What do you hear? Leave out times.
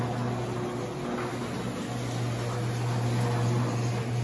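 A steady low hum with hiss.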